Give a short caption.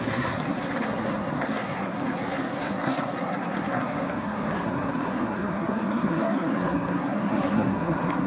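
Rhine river water rushing and lapping steadily.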